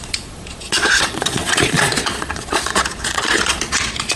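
Hands handling a small white cardboard box and a plastic charger: a run of small clicks, taps and scraping rubs, busiest from about a second in.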